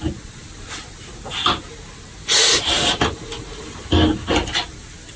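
Cardboard jigsaw puzzle pieces being picked up, slid and set down on a tabletop: scattered soft clicks and taps, with a louder brief hiss about two and a half seconds in and a sharper tap about a second and a half later.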